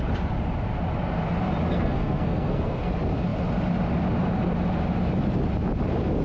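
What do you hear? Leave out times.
Riding in an open golf cart at speed.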